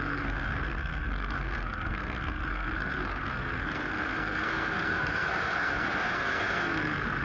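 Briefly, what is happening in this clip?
Open-wheel dirt-track race car's engine running hard at race pace, heard through the in-car camera.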